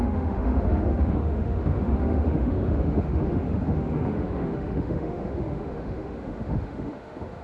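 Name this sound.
jet aircraft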